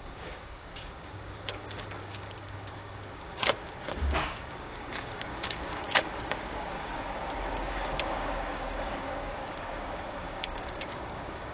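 Sharp little clicks and taps of a male Eurasian bullfinch pecking and husking sunflower seeds in a feeder tray, with two louder knocks about four seconds in. A passing vehicle's hum swells in the background in the second half.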